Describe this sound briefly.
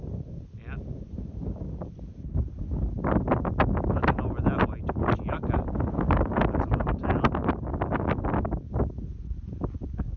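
Wind buffeting the microphone.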